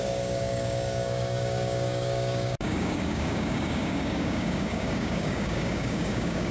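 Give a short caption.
Chainsaw cutting through a maple trunk.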